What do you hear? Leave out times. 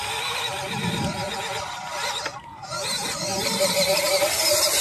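Electric drive motor and gearbox of a 1:12 MN90 RC Land Rover Defender whining as the truck crawls over mud.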